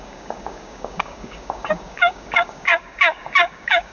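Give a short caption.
Wild turkey yelping.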